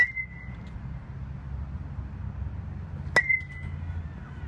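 Metal baseball bat hitting soft-toss balls twice, about three seconds apart, each contact a sharp ping with a brief ringing tone.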